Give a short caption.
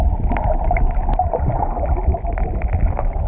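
Muffled underwater noise of a submerged camera: a steady low rumble of water moving around the housing, with many faint scattered clicks and crackles.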